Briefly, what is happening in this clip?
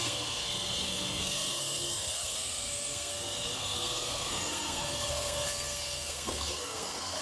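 Tablesaw running at steady speed while a tenon jig is slid along the table past the spinning blade.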